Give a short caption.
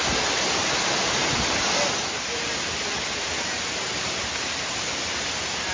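Waterfall pouring over rock.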